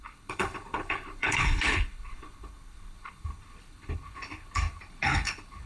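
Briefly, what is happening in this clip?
Light metallic clicks and knocks from handling a toy steam engine with pliers and a small steel cup.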